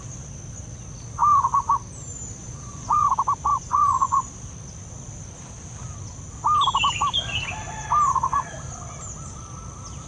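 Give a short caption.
Zebra doves calling back and forth.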